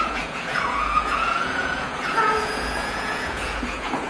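Plastic wheels of children's toy tricycles rolling over a tile floor: a steady rumble with a wavering, whining squeal.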